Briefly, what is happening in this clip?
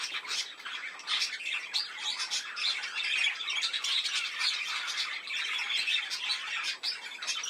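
A flock of budgerigars chattering continuously, many chirps and squawks overlapping.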